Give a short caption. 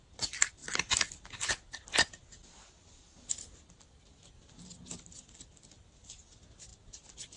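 Sticky slime being pressed and stretched by hand while things are mixed into it, making scattered sharp clicks and crackles.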